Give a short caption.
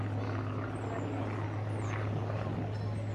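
Hawker Hurricane's Rolls-Royce Merlin V12 engine running steadily as the fighter flies overhead, a constant low hum that neither rises nor falls.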